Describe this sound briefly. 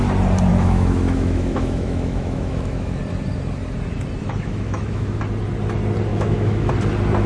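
An engine running nearby.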